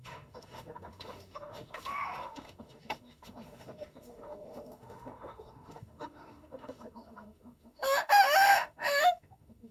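Rooster crowing once, loudly, about seven and a half seconds in, with a short break near its end. Chickens cluck and murmur softly around it.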